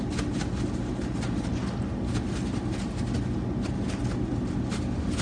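Seasoning blend shaken from a shaker container over raw whole chickens: a faint, irregular patter of many light ticks.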